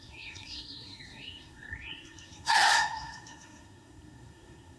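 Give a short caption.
A songbird sings a short chirping phrase.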